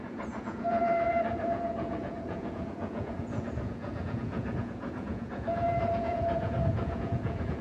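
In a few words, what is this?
train whistle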